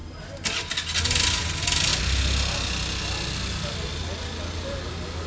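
Street ambience: a motor vehicle's engine starts with a rattling burst about half a second in, peaks, then keeps running, with people talking in the background.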